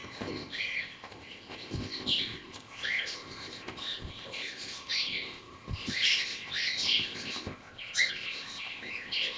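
Caged budgerigars chirping and squawking, many short sharp calls overlapping one after another.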